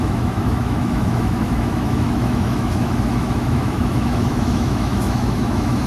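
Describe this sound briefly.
Steady drone of a restaurant kitchen's exhaust hood fan running over the grill line, with a low hum. A few light clicks of metal tongs against the grill sound over it.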